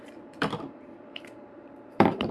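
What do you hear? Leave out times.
A child's hands handling slime.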